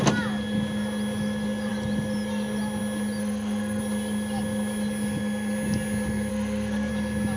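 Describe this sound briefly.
Steady machine hum with one strong constant tone from around a parked De Havilland Canada Dash 8-300 waiting for engine start, its propellers not yet turning.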